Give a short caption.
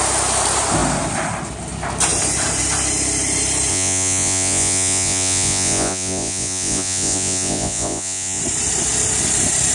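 Volentieri Pellenc 8050 olive harvester running steadily, with engine hum and machinery rattle.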